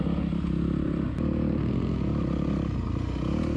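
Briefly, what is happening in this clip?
Dirt bike engine running hard on a trail ride, its pitch rising and falling as the throttle is worked.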